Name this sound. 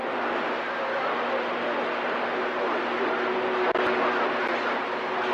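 radio static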